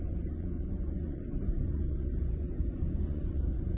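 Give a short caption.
A steady low rumble with nothing sudden in it.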